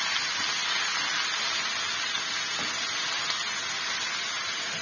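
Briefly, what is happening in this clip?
Diced eggplant and peppers sizzling steadily in hot oil in a frying pan.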